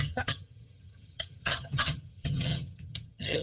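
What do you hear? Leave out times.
A person laughing in irregular fits: breathy bursts of laughter, some of them voiced.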